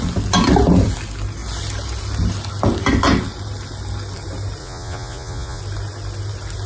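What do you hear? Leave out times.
Beef liver frying in oil in a wok with sliced onion and ginger, sizzling steadily.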